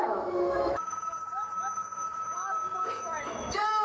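A telephone ringing in a playback soundtrack: a steady ring that starts about a second in and cuts off shortly before the end, after a brief bit of voice.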